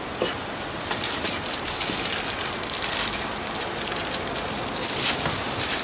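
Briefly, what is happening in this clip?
A steady hissing noise with scattered sharp clicks and knocks.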